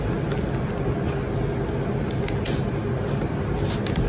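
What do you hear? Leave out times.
Raw shrimp being peeled.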